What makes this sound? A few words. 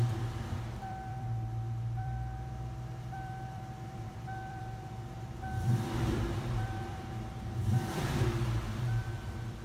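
car engine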